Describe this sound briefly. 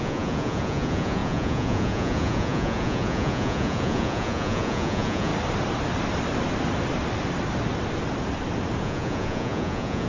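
Ocean waves lapping against the shore, heard as a steady, unbroken rush of surf.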